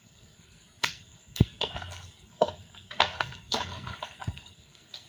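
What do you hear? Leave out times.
Soft, oil-slicked maida dough being squeezed and pinched apart by hand in a bowl.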